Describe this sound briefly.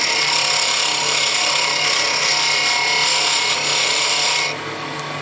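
A turning tool cuts a spinning wood spindle on a lathe, making a steady shaving hiss over the low hum of the lathe.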